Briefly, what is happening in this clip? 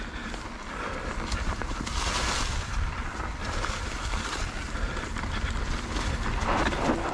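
Wind buffeting the microphone while a mountain bike rides over a rough trail, with a steady rumble and a constant patter of small clicks and rattles from the bike, and a couple of brief louder swells along the way.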